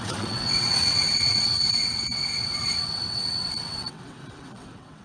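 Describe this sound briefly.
Train running past with a low rumble.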